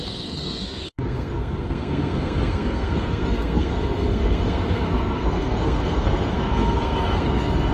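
A diesel freight locomotive hauling tank wagons, its engine rumbling steadily with a faint whine and growing slowly louder as it approaches. About a second in, a higher hiss from a standing train cuts off abruptly at an edit.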